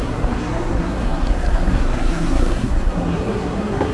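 City street traffic: a steady low rumble of road vehicles that swells louder between about one and three seconds in, as if a vehicle passes close by.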